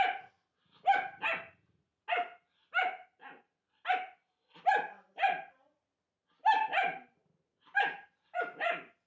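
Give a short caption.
Small dog barking in short, sharp barks, mostly two in quick succession, with brief pauses between.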